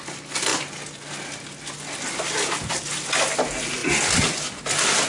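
Plastic wrapping rustling and crinkling on and off as a tower speaker is handled and unwrapped, with a couple of dull knocks from the speaker being moved.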